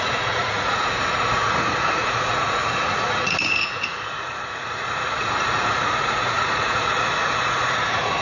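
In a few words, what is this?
heat gun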